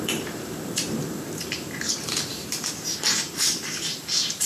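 Eating sounds: a person chewing seafood-boil food eaten by hand, with wet mouth smacks and irregular short clicks.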